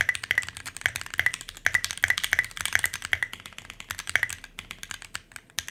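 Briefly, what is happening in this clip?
Fast typing, spacebar included, on a Tofu60 60% custom mechanical keyboard: lubed and filmed Banana Split linear switches on a brass plate, with an O-ring mod.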